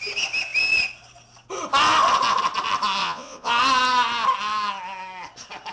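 A man with duct tape over his mouth making high squeals, then two long shrieks, the second one wavering in pitch.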